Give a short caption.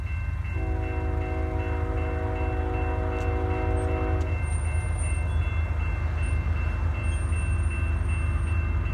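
Canadian Pacific diesel locomotive's air horn sounding for a grade crossing.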